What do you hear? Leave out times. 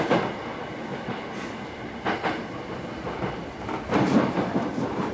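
Rolling noise of a train heard from inside the passenger car.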